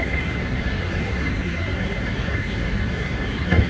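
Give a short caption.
Flatbed tow truck's engine running steadily, with a steady high whine over the low rumble.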